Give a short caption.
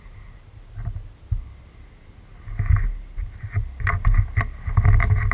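Dirt bike engine heard through a helmet-mounted camera.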